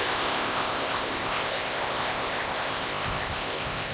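River in flood, its muddy water rushing past in a steady hiss. A thin, steady high tone runs over it and fades near the end.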